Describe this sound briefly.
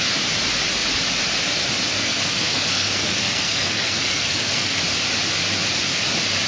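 Dairy yard flood wash releasing: a low steady hum with a thump.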